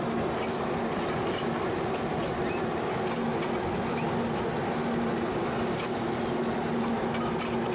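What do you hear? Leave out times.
Small narrow-gauge diesel locomotive running along the line, heard from on board: a steady engine drone under the rumble of the wheels, with scattered clicks from the rails.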